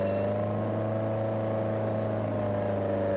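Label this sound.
boat engine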